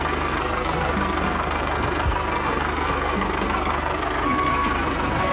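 Tractor engine running steadily with an even, low chugging beat.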